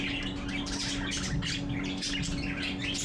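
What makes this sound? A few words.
budgerigar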